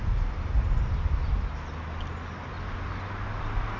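Street ambience: a low rumble with a steady low hum underneath and a faint hiss, easing off a little midway.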